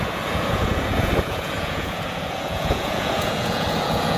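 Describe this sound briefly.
Large diesel farm machinery running steadily: a New Holland CR8.90 combine and a John Deere 9470R four-wheel-drive tractor pulling a grain cart.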